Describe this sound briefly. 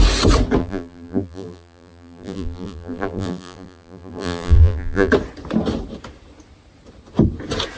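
A thin cedar panel being shifted and pressed by hand against a wooden cabinet face to line it up. Irregular scraping and light wooden knocks.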